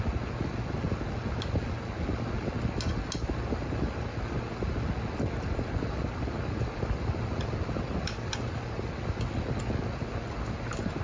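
Spoon and fork clinking lightly against a ceramic plate now and then while eating, over a steady low hum and hiss.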